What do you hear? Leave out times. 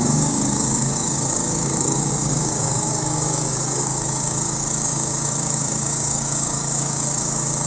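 Suzuki Smash 115's single-cylinder four-stroke engine running at idle while its carburetor air screw is adjusted with a screwdriver.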